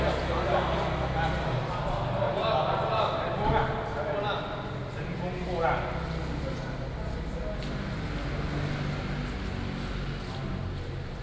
三義天后宮, Miaoli County - In the temple
Community people are practicing traditional dragon dance, traffic sound, Binaural recordings, Sony PCM D100+ Soundman OKM II